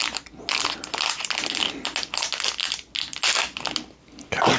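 A lure package being torn and pried open by hand: the packaging crinkles and crackles in irregular bursts, loudest about three and a half seconds in.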